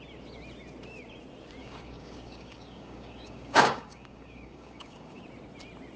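Birds chirping softly in the background, then a single sharp swish of a high martial-arts kick cutting the air about four seconds in.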